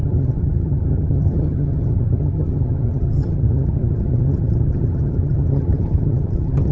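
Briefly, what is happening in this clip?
Steady low rumble of a vehicle driving slowly on a dirt road, heard from inside the cab, with scattered small clicks and rattles.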